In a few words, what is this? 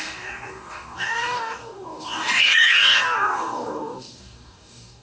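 cat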